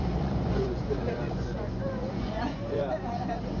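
Tour boat's engine running with a steady low drone that cuts off just before the end, with people's voices over it.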